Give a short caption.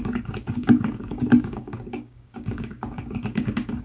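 Continuous fast typing on an Mstone Groove T mechanical keyboard fitted with fully lubricated 45 g silent Coral switches (silent, non-clicky tactile). Keystrokes come in a steady dense stream.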